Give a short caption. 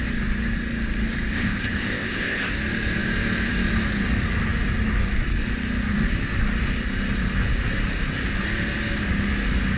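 ATV engine running under way at a fairly steady pace, its pitch wavering up and down a little with the throttle.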